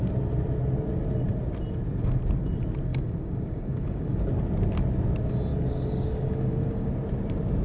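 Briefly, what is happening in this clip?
Busy city road traffic heard from a moving vehicle: a steady rumble of engines and tyres.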